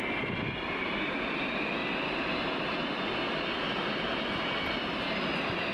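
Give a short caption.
McDonnell Douglas MD-80 airliner taxiing, its tail-mounted Pratt & Whitney JT8D turbofans running with a steady roar and a high whine that dips, rises and falls again.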